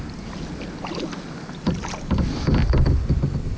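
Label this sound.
canoe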